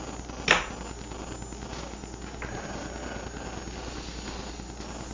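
A steady mechanical whir with a low hum underneath, unchanging throughout, with one short sharp click about half a second in.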